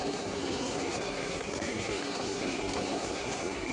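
Indoor cycling bike being pedaled, its flywheel whirring steadily with light repeated knocks from the pedal strokes.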